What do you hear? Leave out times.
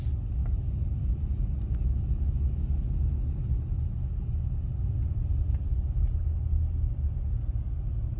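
Steady low rumble of a pickup truck's engine and tyres heard from inside the cab while driving on a snowy road.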